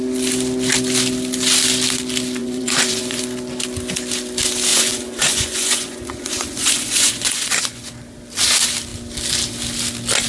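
Long-handled loppers cutting bamboo-grass stems at the base among dry leaves and litter: a string of sharp snips and crunches with rustling in between, the loudest snaps about half a second in and near the end.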